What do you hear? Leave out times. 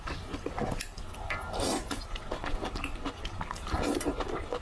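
Close-miked wet chewing, biting and slurping of fatty braised pork cockscomb fat (the intestinal fat) in chili broth: irregular smacking and squelching mouth sounds.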